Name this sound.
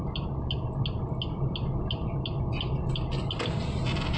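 turn signal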